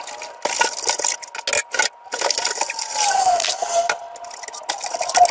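A cloth rubbing and wiping a wet, glossy black computer-case side panel, with gliding squeaks as it drags over the surface, loudest near the end. In the middle, a trigger spray bottle spritzes cleaner onto the panel several times in short hisses.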